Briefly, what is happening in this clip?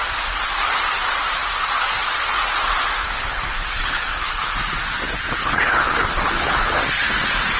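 Snowboard sliding and carving over packed snow: a continuous hiss of the board on the snow, with louder scraping surges as the edges dig in on turns.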